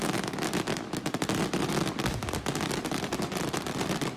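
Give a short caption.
Daytime aerial fireworks display.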